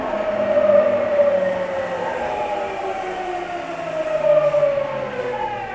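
Tokyu 9000 series commuter train's GTO VVVF inverter and traction motors whining, heard from inside a motor car. The whine falls steadily in pitch as the train brakes, then restarts and falls again a little over five seconds in.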